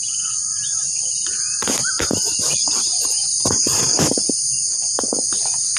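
Steady high-pitched chorus of insects, with scattered short clicks and knocks through the middle.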